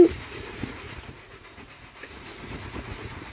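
A short laugh, then a fluffy towel rubbed vigorously over a head of hair to towel off lathered waterless shampoo: a faint, rough rustling that grows a little stronger near the end.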